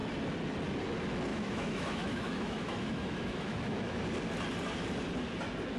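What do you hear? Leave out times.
Passenger train rolling along the platform at close range.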